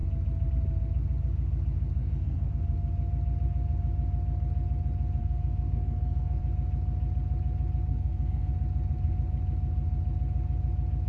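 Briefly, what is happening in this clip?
A 1946 Ford convertible idling steadily, under the steady whine of the power top's motor as the folding top lowers.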